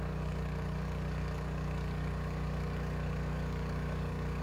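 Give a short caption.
Small engine of a Harbor Freight water pump running steadily at a constant speed.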